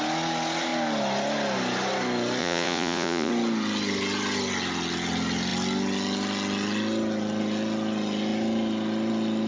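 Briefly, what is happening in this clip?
Off-road engines revving hard under load on a steep dirt climb. First a quad's engine rises and falls in pitch.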